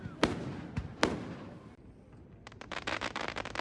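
Aerial fireworks bursting: three sharp bangs in the first second and a half, each trailing off in an echo, then a dense run of crackling from about two-thirds of the way in.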